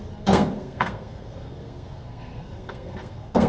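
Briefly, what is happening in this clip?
Cornhole bags landing on wooden boards.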